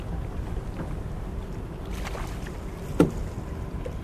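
Steady low wind and water noise aboard a small fishing boat drifting on the river, with a faint steady hum. A single sharp knock about three seconds in.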